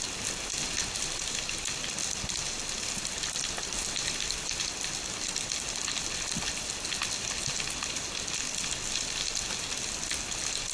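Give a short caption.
Underwater reef ambience: a steady faint hiss full of scattered sharp clicks and crackles.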